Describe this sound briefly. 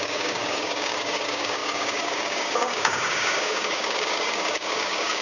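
Inclined stainless steel screw auger conveyor running steadily, its motor and turning screw carrying aluminium sulphate granules up the tube.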